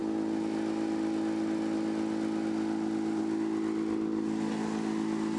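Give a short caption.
Wood chipper driven by a 35 hp Briggs & Stratton Vanguard V-twin, running steadily at speed.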